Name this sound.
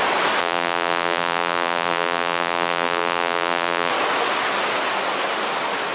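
waterfall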